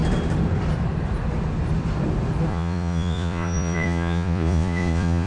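Ex-Kanto Railway Kiha 350 diesel railcar running with a steady low drone, heard from inside its crew cab as it moves slowly along a platform. A few brief, faint high-pitched squeaks come in the second half.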